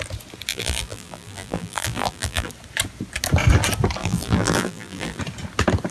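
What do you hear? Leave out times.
Kitten playing with a wand toy on a blanket: scattered rustles, crinkles and small taps as it bites and bats at the toy's pom-pom and shiny film wings, with a few louder bursts of rustling.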